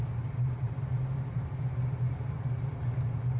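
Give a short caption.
Steady low hum of a kitchen fan running.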